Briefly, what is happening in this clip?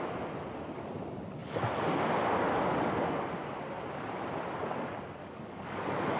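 Sea surf breaking on a pebble beach.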